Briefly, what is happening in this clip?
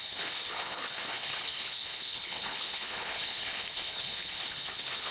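Gas torch flame hissing steadily as it heats the bottom bracket joint of a bicycle frame.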